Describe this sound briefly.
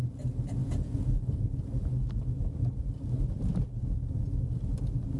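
Steady low rumble of a car driving on a rough road, heard from inside the cabin, with a few brief knocks.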